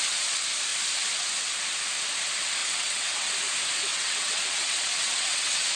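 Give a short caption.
Rows of fountain jets spraying up from the paving and splashing back down, a loud steady hiss of falling water.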